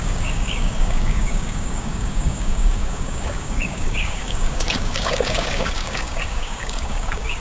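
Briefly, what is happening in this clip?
Shallow river water trickling and splashing around a hand rinsing plastic toys, with small irregular splashes.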